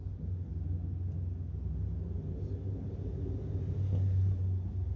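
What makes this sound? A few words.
rumble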